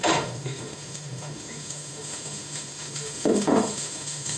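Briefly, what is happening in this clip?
Flatbread (bazlama) frying in a pan on a gas stove with the heat turned down, a steady low sizzle.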